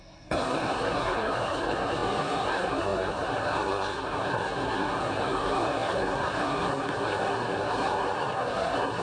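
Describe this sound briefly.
MD500E helicopter's turbine and rotor running steadily on the ground.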